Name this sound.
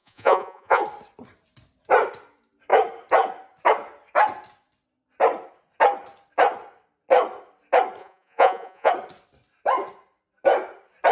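dog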